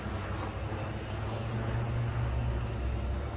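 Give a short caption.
Outdoor ambience.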